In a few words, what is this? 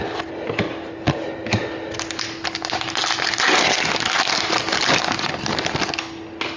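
foil wrapper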